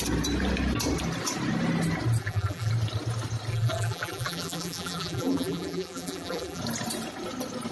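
Wet squelching and trickling as a hand squeezes soaked tamarind pulp in a steel bowl of water and lets the tamarind water run into a pot of vegetables. A few light clinks of steel sound, mostly near the start, and the sound grows gradually softer.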